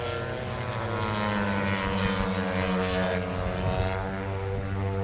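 An engine droning past: a steady mechanical hum whose pitch and loudness swell to a peak about halfway through, then slowly ease off.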